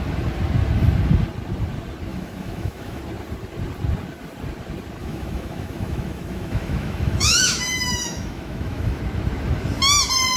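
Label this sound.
dog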